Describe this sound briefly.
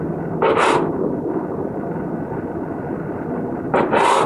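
Serrated bread knife sawing through the crust of a stack of white toast bread on a wooden cutting board.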